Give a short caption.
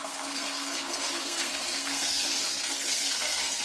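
Commercial toilet with a chrome flushometer valve flushing.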